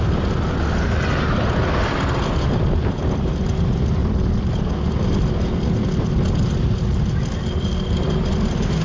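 Steady wind rush over the microphone with road and engine rumble from a moving vehicle riding along a road, with a brief swell of higher sound about a half to two and a half seconds in.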